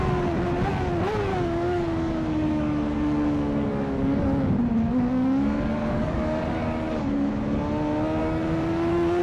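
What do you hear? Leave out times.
Yamaha R6 inline-four sport-bike engine on track.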